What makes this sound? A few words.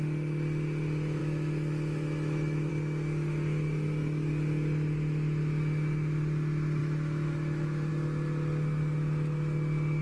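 turboprop aircraft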